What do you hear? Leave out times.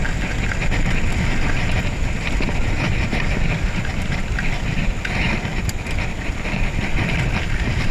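Mountain bike rolling over a dirt trail.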